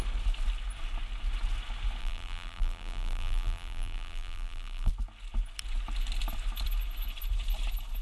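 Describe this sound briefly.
Wind buffeting an action camera's microphone as a downhill mountain bike runs fast down a dirt trail. Tyres roll over dirt and stones, and the chain and frame rattle irregularly over bumps.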